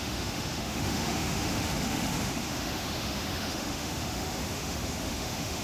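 Water rushing steadily out of a dam's sluice outlets and churning into the pool below.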